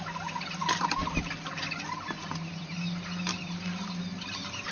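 A soldering iron working flux and solder on a USB-A plug's pins: faint sizzling with small squeaky crackles. A couple of sharp clicks come about a second in and another past the middle, over a steady low hum.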